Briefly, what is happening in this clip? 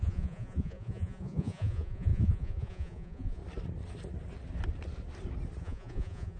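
Wind rumbling on a handheld phone microphone outdoors, with the small knocks of footsteps and handling as the camera is carried.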